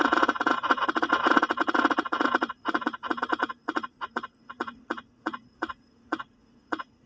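Spinning-wheel picker app on a smartphone ticking as its wheel spins: rapid ticks at first that slow steadily and spread out to about two a second as the wheel coasts to a stop.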